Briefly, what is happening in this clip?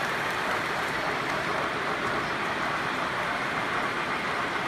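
Several electric model trains running at once on three-rail track: a steady rolling hiss and rumble of wheels on the metal rails, with the hum of their motors.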